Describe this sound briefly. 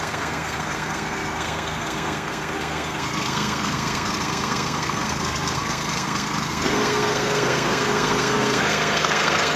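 Diesel engine of a Tata LPT 3118 truck running steadily.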